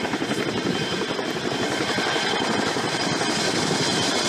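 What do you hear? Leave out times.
Chinook tandem-rotor helicopter approaching.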